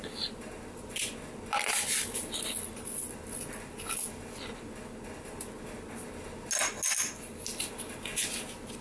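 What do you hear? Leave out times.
Kitchen handling while measuring dry ingredients: measuring spoons clinking and tapping, and baking powder and salt containers handled and set down on the counter. The sounds come as scattered light clicks, taps and rustles.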